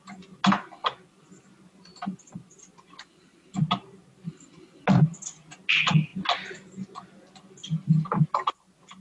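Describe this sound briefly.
Computer mouse clicking: a dozen or so sharp single clicks at irregular intervals, some in quick pairs.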